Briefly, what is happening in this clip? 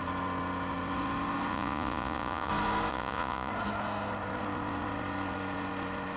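Suzuki V-Strom 650 XT's V-twin engine running under way at a steady cruise, with wind rushing past the microphone.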